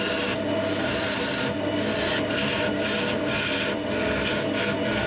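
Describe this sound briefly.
A turning tool cutting into a spinning wood blank on a lathe, a continuous scraping, shaving noise that rises and falls with each pass over the steady hum of the lathe.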